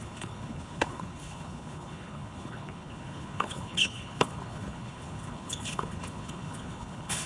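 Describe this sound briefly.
Tennis rally.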